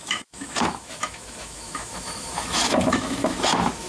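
Several clicks and knocks from hands plugging the battery management system's wiring connectors into a LiFePO4 battery build, loudest toward the end.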